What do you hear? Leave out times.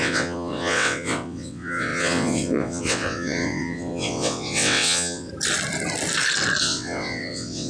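Wet hands squeezing and wringing a slimy paste of ground vine leaves in a plastic bowl: faint, irregular squelches, small clicks and drips.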